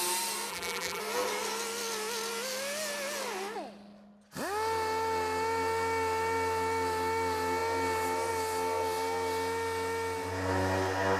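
High-speed grinder working on welded sheet metal. Its pitch wavers under load, then it shuts off and winds down about three and a half seconds in. A moment later it starts again and quickly spins up to a steady whine, and near the end it changes tone as it bears on the metal again.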